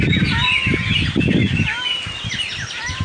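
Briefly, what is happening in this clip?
A chorus of many songbirds chirping and singing together.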